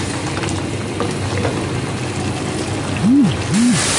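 Chicken masala bubbling and faintly crackling in hot oil in a kadhai, a sign the masala is being fried in oil. Near the end come two brief pitched sounds that rise and fall, about half a second apart.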